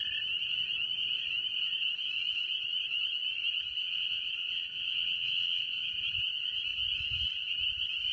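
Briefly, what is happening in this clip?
Dense chorus of frogs and toads calling from a pond: a continuous, shimmering high-pitched trilling.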